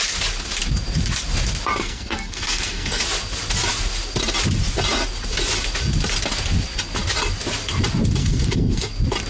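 Irregular knocks, scrapes and rustles of hand cleanup work, with a dove cooing softly near the end.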